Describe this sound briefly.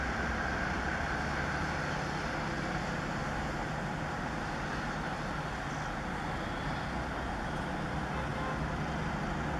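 WDG4D and WDG4 diesel locomotives working in multiple, their EMD two-stroke engines running as they haul an express train toward the listener: a steady low engine hum under a constant background hiss.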